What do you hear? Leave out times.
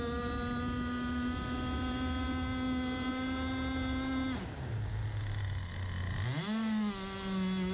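Gasoline engine of a 4-foot RC speedboat, heard close up from on board, running at speed.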